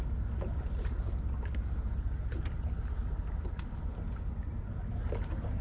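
Steady low wind rumble on the microphone and water against the hull of a small fishing boat, with a few faint scattered clicks.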